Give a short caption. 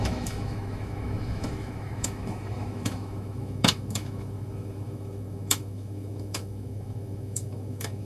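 Scattered small plastic clicks and taps as fingers unlatch and pull ribbon-cable connectors on a laptop's motherboard, over a steady low hum.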